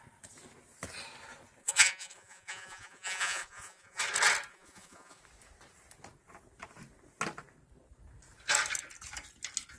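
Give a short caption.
Water splashing and trickling in short irregular bursts, with scattered knocks and clatters.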